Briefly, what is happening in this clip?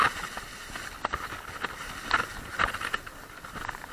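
Mountain bike riding over a bumpy, leaf-covered dirt trail: a steady rush of tyre and wind noise broken by irregular clusters of rattles and knocks as the bike hits bumps.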